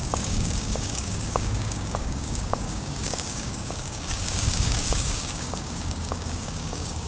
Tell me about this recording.
The wind in the arbours, in a very quiet park.